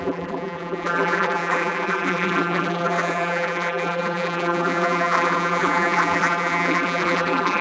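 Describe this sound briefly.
Jet engine noise from a Boeing 777-300ER departing: a steady rushing noise.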